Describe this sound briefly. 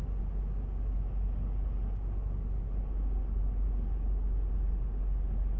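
Steady rumble of a car being driven, engine and road noise heard from inside the cabin.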